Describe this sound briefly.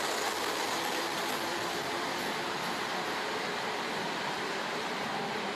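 Railway train noise at a station.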